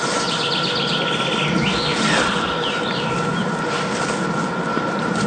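Songbirds calling: a rapid high trill from about half a second in, lasting just over a second, then a short gliding call. Underneath is a faint steady hiss with a thin constant tone.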